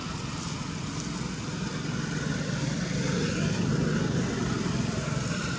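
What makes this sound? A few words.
traffic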